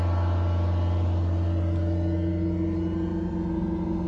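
Vacuum excavation truck's engine running steadily with a deep hum, its tone shifting slightly about two and a half seconds in.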